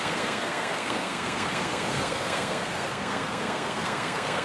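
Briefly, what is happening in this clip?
Small ocean waves breaking and washing up on a sandy beach: a continuous rush of surf.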